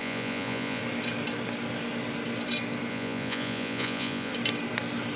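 Scattered light metallic clicks and clinks of steel washers and nuts being handled and fitted onto the handlebar-clamp bolts of a minibike, over a steady background hum.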